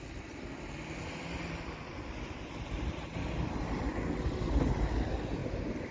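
Wind buffeting the microphone outdoors: a rumbling rush that grows stronger about halfway through.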